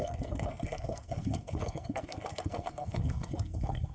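Water pouring steadily from a plastic water bottle into a metal cook pot, filling it for boiling on a backpacking stove.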